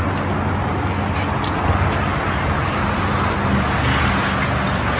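Steady low motor-vehicle hum with road noise, with no distinct events.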